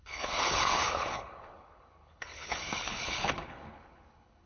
Sound effects > Human sounds and actions
Curtain/Slide
Slide, Pull, Drag, Curtian